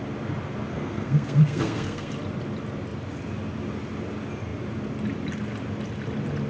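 Milk being poured into a saucepan: a faint, steady pour, with a couple of light knocks about one and a half seconds in.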